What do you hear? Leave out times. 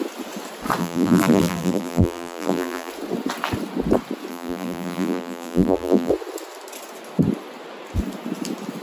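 Close handling noise of denim char cloth, a chert flake and a dry fibrous tinder bundle being worked in the hands: uneven rustling and crackling with many small sharp clicks.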